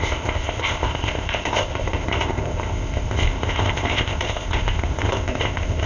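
Hands handling paper and craft materials: a run of irregular small clicks, taps and rustles.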